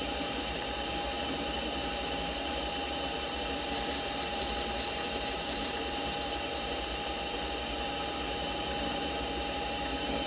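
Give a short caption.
Mini lathe running at a steady speed with a steady whine while a spring-mounted parting blade cuts off a 1-1/4 inch 1018 steel rod under hand feed.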